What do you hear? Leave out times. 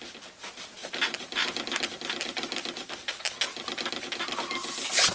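Pink Pearl eraser rubbing back and forth on paper in quick scratchy strokes, erasing soft B pencil graphite.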